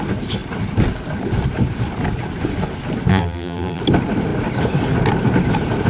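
Wind rumbling on the microphone and water sloshing against a small plastic boat's hull as it moves on the lake, with a few sharp knocks scattered through.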